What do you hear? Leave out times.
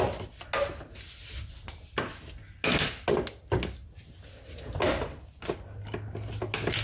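Socket and long breaker bar clinking and knocking as they are fitted onto and turned on the head bolts of a Toyota 2AZ cylinder head while the bolts are angle-torqued 90 degrees. The sound is a run of irregular sharp clicks and knocks, some in quick clusters.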